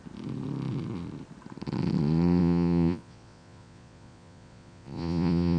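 Scottish Fold cat snoring loudly in its sleep: three snoring breaths, a softer one first, then two loud ones of about a second each, with quiet pauses between.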